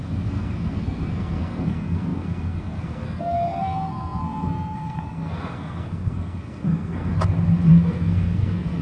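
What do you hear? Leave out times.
Lift car travelling down: a steady low hum and rumble of the ride heard inside the cab.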